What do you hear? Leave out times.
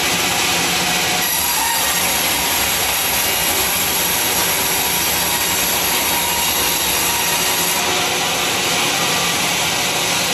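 Homemade band sawmill blade running steadily as it cuts lengthwise through a large teak log.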